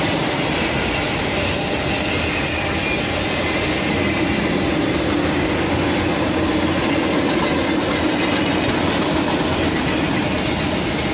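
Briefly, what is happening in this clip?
Freight train of autorack cars rolling past, a steady low rumble of steel wheels on the rails.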